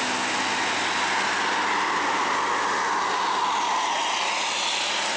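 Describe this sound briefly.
Coach bus engine pulling up a steep hairpin climb, with the hiss of tyres on a wet road.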